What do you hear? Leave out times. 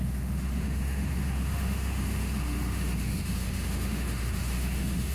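A vehicle engine running steadily, a constant low rumble.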